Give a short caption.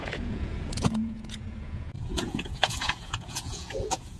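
A car tyre rolling slowly over small plastic objects and crushing them, with a series of sharp cracks, snaps and crunches over the car's low rumble. The sound changes abruptly several times as one object gives way to the next.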